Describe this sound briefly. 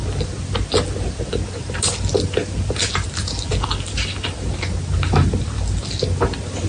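Close-miked eating of chicken liver curry with rice and fried egg, taken by hand.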